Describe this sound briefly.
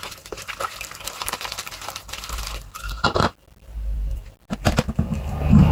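Mostly near silence, with a few faint sticky clicks and tearing sounds of slime being kneaded and pulled from a plastic bowl by hand.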